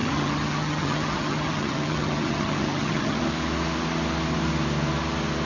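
A steady machine hum with an even hiss over it, unchanging throughout, like a fan or small motor running.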